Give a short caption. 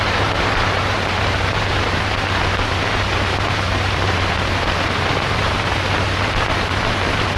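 Steady hiss with a low hum and occasional faint clicks and crackles: the background noise of an old 1940s film soundtrack.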